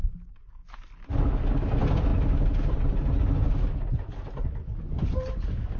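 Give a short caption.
Outrigger fishing boat's engine running under way, a steady hum with wind rumbling on the microphone.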